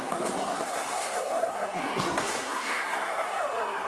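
A fluorescent light tube smashed over a wrestler, a sharp pop and shatter about two seconds in, with a smaller crack just after the start. A crowd shouts and yells over it.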